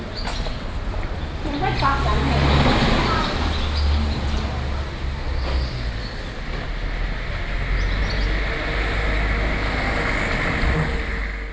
北斗紅磚市場, Beidou Township - Walking in the old building market
Walking in the old building market, Traffic sound, sound of the birds
6 April 2017